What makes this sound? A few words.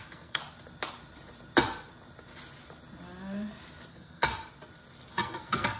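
tortilla press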